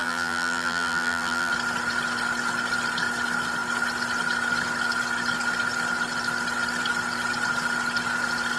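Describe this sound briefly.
Water circulated by a VIVOSUN 800 GPH submersible pump trickling and splashing steadily down inside a 3D-printed hydroponic tower, over a steady hum.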